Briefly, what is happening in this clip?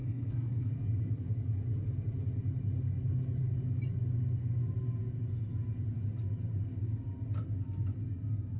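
AKN VTA diesel railcar running, heard from the cab: a steady low rumble of engine and track.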